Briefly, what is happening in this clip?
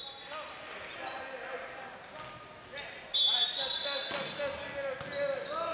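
Indoor volleyball play in a large gym: players' voices calling out, the ball being struck several times, and brief high-pitched squeaks, all with the echo of a large hall.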